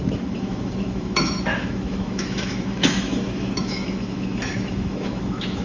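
Metal forks clinking and scraping on plates while eating spaghetti: a scattered run of short clinks over a steady low background hum.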